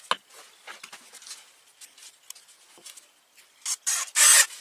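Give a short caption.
Pine being filed by hand: a few short scraping strokes.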